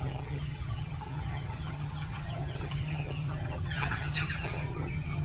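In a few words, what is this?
chicken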